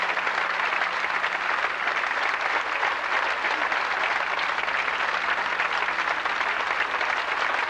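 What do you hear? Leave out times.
Theatre audience applauding steadily in a long, dense ovation for a solo dance performance.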